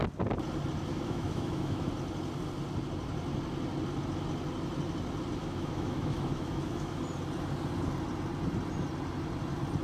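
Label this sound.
vehicle engine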